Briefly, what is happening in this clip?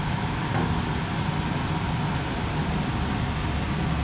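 Baileigh bead roller running steadily as a 16-gauge aluminum panel is fed through its dies to roll a joggle step.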